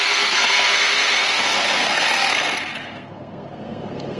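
Battery-powered electric tire grooving tool cutting a groove into a truck tire's rubber tread. It starts abruptly, runs steadily for about three seconds, then drops to a much quieter sound.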